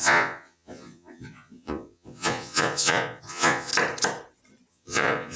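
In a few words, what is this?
knife chopping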